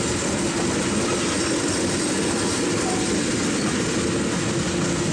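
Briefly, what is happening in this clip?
Coal hopper cars of a heavy freight train rolling past steadily, their steel wheels running on the rails in an even, unbroken noise.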